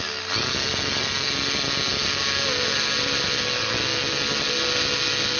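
Electric 2-20 rotary hammer drill running steadily on the bench, with its front tool-holder parts removed. The level dips briefly just under half a second in, then the hammer runs on.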